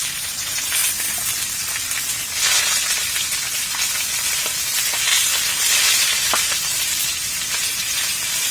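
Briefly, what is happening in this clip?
Close-miked eating sounds: crunching, chewing and chopstick clicks over a steady crackling hiss.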